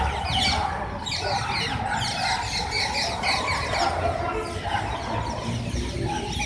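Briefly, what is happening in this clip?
A dense chorus of many birds chirping and calling at once, without a break, over a steady low rumble.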